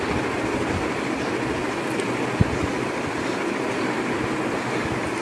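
Steady frying noise from diced potatoes and onions in an aluminium kadhai on a gas burner as they are stirred, with a single soft knock a little over two seconds in.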